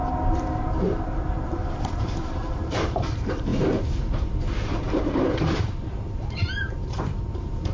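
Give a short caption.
Kittens mewing a few times, one call high and wavering, among scattered knocks and scuffles as they play.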